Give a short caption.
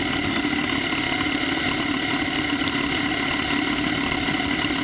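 Onboard sound of a 2015 BMW R1200GS Adventure's boxer-twin engine running steadily at cruising speed on a wet gravel road, over a constant rush of wind and tyre noise.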